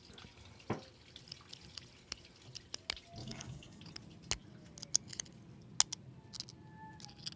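Thin metal pick picking and prodding at the opened Fitbit Charge 3's circuit board and metal case: a dozen or so sharp, irregular clicks and ticks with light scraping in between.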